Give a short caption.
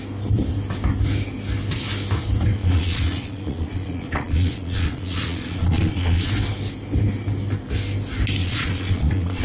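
Long thin wooden rolling pin (oklava) rolling lavash dough on a floured board: a string of soft rolling rustles and light wooden knocks.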